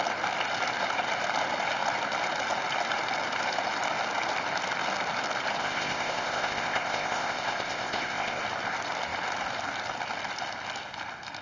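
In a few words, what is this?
hiss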